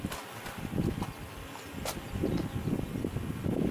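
Wind buffeting the microphone, a rough low rumble, with a few faint clicks of handling noise.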